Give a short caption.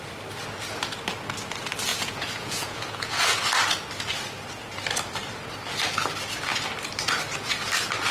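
Parcel packaging being torn open and crinkled by hand.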